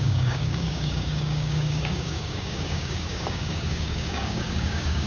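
Garden hose running water onto loose potting mix in a plastic pot, over a steady low motor hum that stays unchanged throughout.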